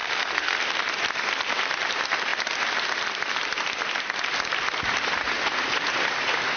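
A large group of people applauding, hand-clapping steadily without a break.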